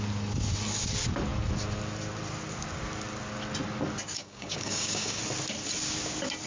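Metal tongs clicking against a charcoal grill grate as marinated flank steaks are laid on and turned, with a light hissing sizzle in places and a low steady hum underneath.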